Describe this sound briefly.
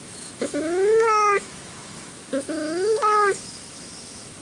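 Domestic cat meowing.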